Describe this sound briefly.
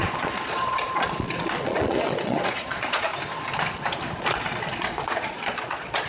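Hail and rain falling in a heavy thunderstorm: a dense, irregular crackle of small, sharp hits that never lets up.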